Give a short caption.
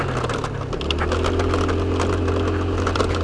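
Small scooter engine running steadily while riding a bumpy dirt track.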